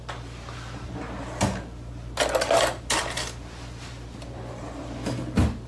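Small objects being rummaged and handled in a bag: a knock, then a burst of clattering and rustling about halfway through, and another knock near the end, over a steady low hum.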